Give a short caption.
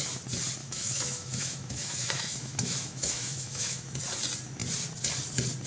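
Spatula scraping and stirring semolina in oil around a non-stick kadhai.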